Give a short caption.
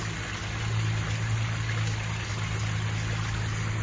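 Water from a small backyard pond waterfall splashing and trickling steadily into the koi pond, with a low drone that swells and fades underneath.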